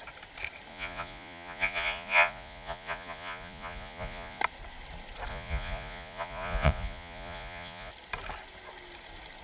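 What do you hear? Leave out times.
Underwater sound picked up by a GoPro in its housing on the seabed: scattered sharp clicks and knocks, with short low hums now and then over a faint hiss.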